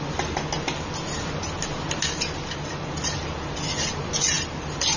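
Silicone spatula scraping ground powder out of a steel mixer-grinder jar, with short scratchy strokes and light clinks of the steel jar, the loudest scrape near the end.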